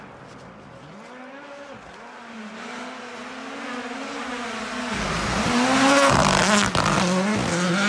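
Ford Puma Rally1 rally car's turbocharged engine revving up and dropping back through gear changes, growing louder as the car approaches at speed. There is a sharp crack about seven seconds in and another near the end.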